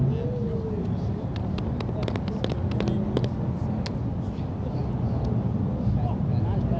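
Outdoor field ambience: faint distant voices of players early on over a steady low rumble, with a few sharp clicks about two to three seconds in.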